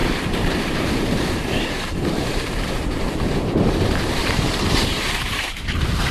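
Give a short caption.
Wind buffeting the microphone, loud and gusty, with a few brief lulls.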